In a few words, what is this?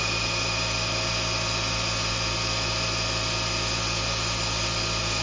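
CNC mill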